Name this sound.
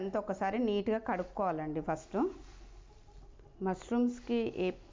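straw rustling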